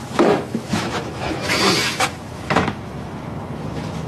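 A cardboard box set down on a wooden coffee table with a thump, then its lid lifted off with a soft papery rustle and set down with a lighter knock.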